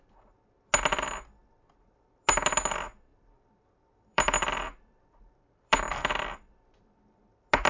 Sound effects > Objects / House appliances
A shotglass being dropped. No break.